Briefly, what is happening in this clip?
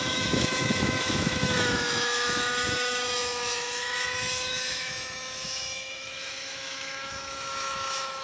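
Radio-controlled model helicopter in flight: a steady high whine from its motor and rotor whose pitch dips and rises a little as it manoeuvres.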